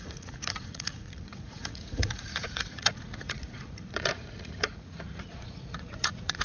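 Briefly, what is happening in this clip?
Irregular clicks, rattles and scrapes of die-cast toy fire trucks being handled, with plastic and metal parts clicking as an aerial ladder is raised and turned, over a steady low background rumble.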